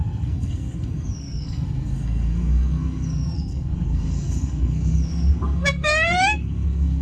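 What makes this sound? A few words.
parrot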